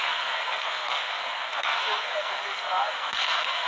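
Badminton rally: three sharp racket strikes on the shuttlecock, the second about a second and a half after the first and the third half a second later, over steady arena crowd noise.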